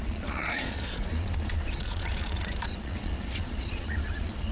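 Spinning reel ratcheting in two short bursts, about half a second in and again around two seconds in, as a hooked carp is played on the rod.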